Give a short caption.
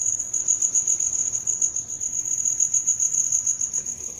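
Field cricket chirping: a continuous high-pitched trill of rapid pulses, its loudness swelling and fading as it goes.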